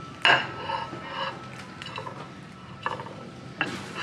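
A fork clinking and scraping against a plate of cake as someone eats. The sharpest clink comes about half a second in, followed by a few lighter taps and scrapes.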